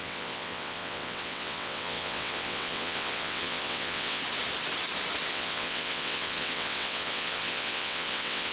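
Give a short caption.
Small forest waterfall falling over rocks.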